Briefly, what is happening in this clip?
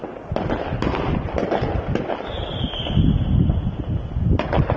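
Many fireworks going off.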